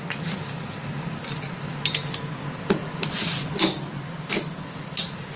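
Jaws and yoke of a steel gear puller clicking and clacking together as it is handled and its jaws are refitted: a handful of separate sharp knocks, the loudest about three and a half seconds in, with a short scrape just before it.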